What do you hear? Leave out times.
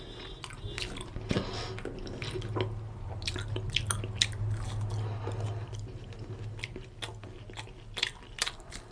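Close-miked wet mixing sounds of fingers working rice into oily mutton curry gravy on a steel plate, with many short clicks.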